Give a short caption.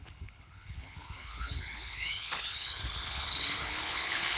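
Align T-Rex 450 Pro DFC electric RC helicopter spooling up for takeoff.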